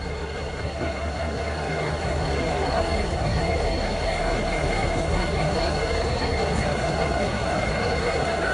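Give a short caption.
Norfolk Southern EMD SD70ACe diesel-electric locomotives passing close by one after another, their two-stroke V16 diesel engines running under a steady high-pitched whine.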